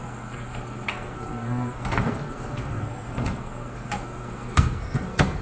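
Cleaver chopping through a whole raw chicken onto a wooden cutting board: about half a dozen sharp, irregularly spaced knocks, the two loudest near the end.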